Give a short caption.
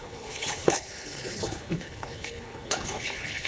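Stainless-steel plates and a steel serving bowl clinking, with a spoon scraping and knocking in the bowl; several sharp clinks with a short metallic ring.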